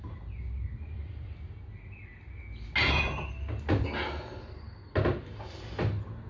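A 65 kg loaded barbell is lifted off the floor with a loud, sharp clank of the plates a little over two and a half seconds in, followed by three quieter knocks and clinks of the plates as the lifter stands up with the bar.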